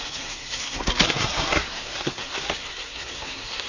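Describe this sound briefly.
E-bike rolling along a trail: steady tyre and wind noise on the mic.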